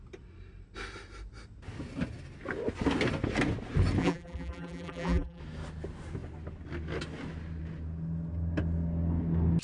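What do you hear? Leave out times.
Knocks, clatter and rustling of objects being handled inside a van.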